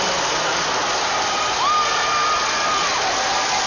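A large crowd in an indoor sports arena, cheering and shouting in a dense, steady wash of noise. About two seconds in, a single high note rises, holds for about a second and falls away above the crowd.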